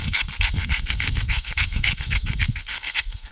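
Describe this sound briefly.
Hand-twisted salt grinder crushing coarse salt.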